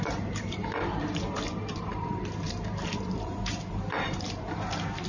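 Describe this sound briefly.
A bare hand kneading and mixing mashed spiny gourd with mustard oil on a ceramic plate: soft wet squishing, with scattered sharp clicks as fingers strike the plate. A steady low hum runs underneath.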